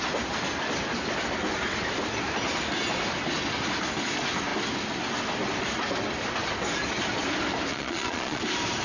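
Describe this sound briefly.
Freight train of tank cars and boxcars rolling past at steady speed: a continuous rumble with steel wheels clicking over the rail joints.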